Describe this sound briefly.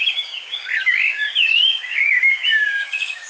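Several small birds chirping continuously, many short, quick, rising and falling notes overlapping one another, over a faint steady hiss.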